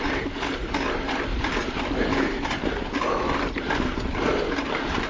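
Mountain bike ridden over a rough dirt trail: rattle and wind noise with repeated creaking knocks from the rear hub, a Shimano 12-speed Micro Spline hub that creaks for want of grease.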